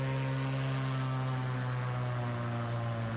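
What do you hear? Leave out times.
A boat engine running loud and steady under way.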